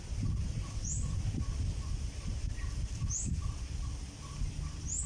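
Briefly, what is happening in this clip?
Birdsong.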